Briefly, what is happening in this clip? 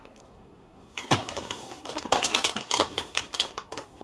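Eating sounds: scattered light clicks of a small plastic fork against a plastic takeaway tray and soft chewing of shrimp dumplings.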